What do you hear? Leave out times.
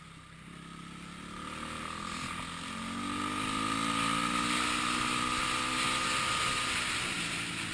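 Dirt bike engine running under way.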